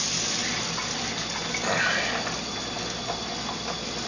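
Egg frying in a frying pan, a steady hiss of sizzling.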